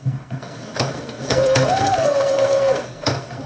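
Small domestic electric sewing machine stitching: a few slow stitches, then a fast run of about a second and a half with the motor whine rising and settling, stopping about three seconds in. Sharp clicks come just before and just after the run.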